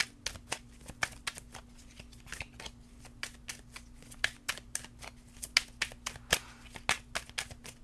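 A deck of tarot cards being shuffled by hand: a run of quick, irregular card snaps and riffles, several a second.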